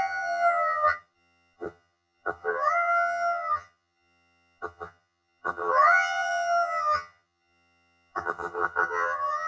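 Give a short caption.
Domestic cat meowing repeatedly. First come a few long, drawn-out meows with silent gaps between them.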